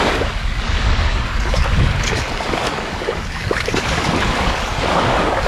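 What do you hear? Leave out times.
Small waves lapping and washing up onto a sandy beach, swelling louder a couple of times.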